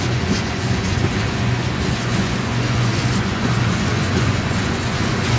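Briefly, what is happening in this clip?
Railroad tank cars of a long freight train rolling past: a steady, loud run of steel wheels on the rails, with wheels clicking over the rail joints.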